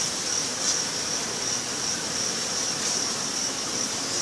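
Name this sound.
insects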